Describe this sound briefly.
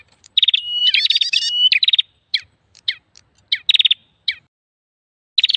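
Lure recording of prenjak birds calling in an agitated, busy chatter.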